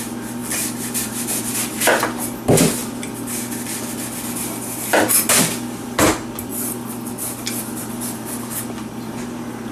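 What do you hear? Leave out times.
Kitchen knife cutting the rind off a watermelon on a wooden cutting board: irregular sharp knocks of the blade and fruit against the board, over a steady low hum.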